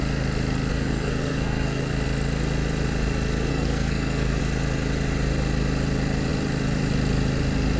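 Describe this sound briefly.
Engine of a Toro GrandStand MultiForce stand-on mower, fitted with a snow plow, running steadily at a constant speed. It is heard close up from the operator's platform.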